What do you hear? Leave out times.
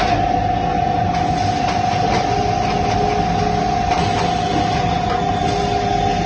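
Bakery production-line machinery running: a steady whine holding one high pitch over a rushing noise.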